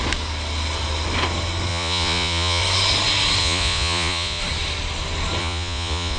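Longtail boat engine running steadily at speed, a deep unbroken drone, under a rushing hiss of wind and water that swells in the middle, with a few short knocks.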